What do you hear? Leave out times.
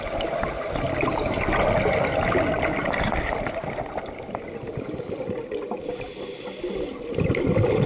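Muffled underwater gurgling and rushing of scuba air bubbles and moving water, recorded through a GoPro's waterproof housing.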